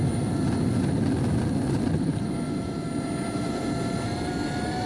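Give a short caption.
Metroboard electric longboard rolling fast over coarse asphalt: a loud, steady rumble of the wheels on the road.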